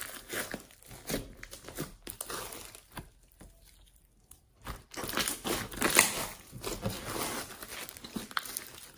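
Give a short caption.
Thick homemade slime with small beads mixed in being stretched, folded and squeezed by hand, giving sticky crackling and popping in spells with short quiet gaps.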